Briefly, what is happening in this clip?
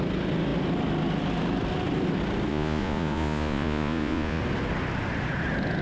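Rimo 13 hp rental kart's engine running hard, its pitch rising and dropping back again and again as the kart accelerates out of corners and lifts into the next ones.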